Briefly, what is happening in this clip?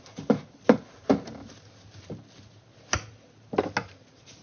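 Clear plastic food film being unrolled, crinkled and pressed down by hand, and cut with scissors. It makes a string of sharp crackles and snips.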